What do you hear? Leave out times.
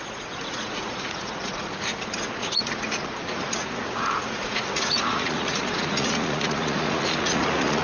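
Birds chirping now and then in open country while a distant truck engine approaches.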